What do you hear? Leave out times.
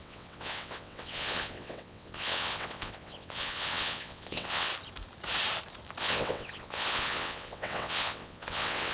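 Long-handled push broom with stiff bristles sweeping dry, dusty dirt ground.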